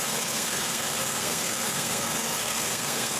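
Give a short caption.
Small automatic lathe drilling titanium alloy with high-pressure oil coolant: a steady hiss of the oil jet over the machine's running, with a few thin steady whines.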